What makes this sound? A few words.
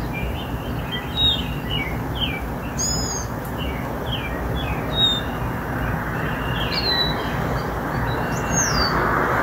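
birds and rain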